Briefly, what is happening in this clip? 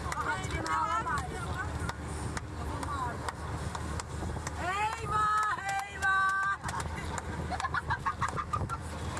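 Voices talking over the steady low rumble of a moving car.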